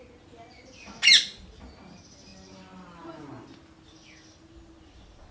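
A parrot gives one loud, harsh screech about a second in, over faint high chirping of small birds.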